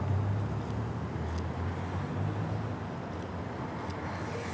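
Steady city street traffic: a low engine rumble from passing vehicles.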